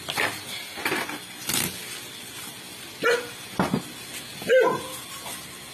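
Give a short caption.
A dog barking in short, irregular barks, about eight in all.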